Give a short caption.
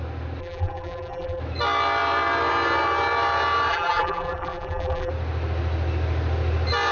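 EMD E8 diesel passenger locomotives and their train.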